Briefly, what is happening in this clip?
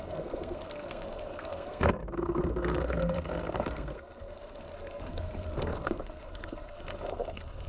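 Muffled underwater sound picked up by a submerged camera: a steady hum over a low rumble of water.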